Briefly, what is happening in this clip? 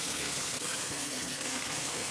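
Bathtub faucet running steadily into the tub as wet skate pads are rinsed under the stream.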